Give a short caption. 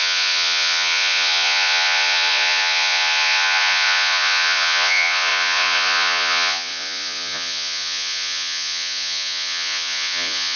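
GWR steam railmotor No.93 getting under way with loud steam hissing.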